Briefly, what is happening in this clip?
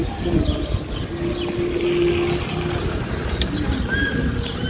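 Small birds chirping in short, repeated high calls.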